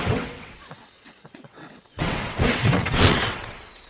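Air hissing out of a car tyre that rats have chewed through, in two loud bursts about two seconds apart, each fading over a second or so.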